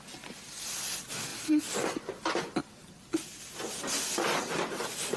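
A string of short knocks and clatters, as of the iron door and pans of a wood-burning kitchen stove being handled. The loudest comes about one and a half seconds in, and a cluster follows a little past four seconds.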